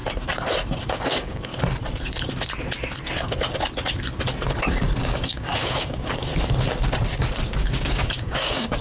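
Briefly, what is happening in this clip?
Close-miked eating sounds sped up to double speed: fingers squishing and scraping rice and mutton curry on a metal tray, with chewing and mouth noises. The clicking is dense and irregular, with a few louder short bursts.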